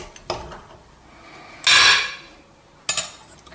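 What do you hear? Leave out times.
Metal clicks, clinks and scrapes of a meat grinder being taken apart, the steel hole plate lifted off and a knife working the cross blade loose. It is mostly soft clicks.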